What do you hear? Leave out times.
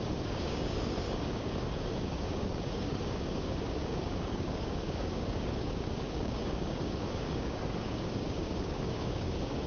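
Steady, loud rushing noise of air on a camera carried high in flight, even throughout with no distinct engine tone.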